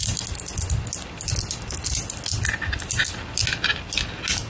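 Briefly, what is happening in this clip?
Small metal magnet balls clicking as they snap onto each other.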